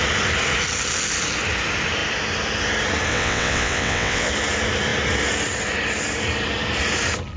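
Foam cannon on a Btali 2200HPW high-pressure washer gun spraying thick snow foam: a steady, loud hiss that cuts off abruptly about seven seconds in as the trigger is released.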